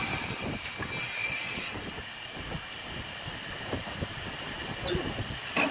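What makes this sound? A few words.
wood lathe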